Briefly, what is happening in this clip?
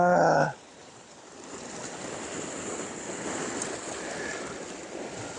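Sea waves washing against a rocky shore.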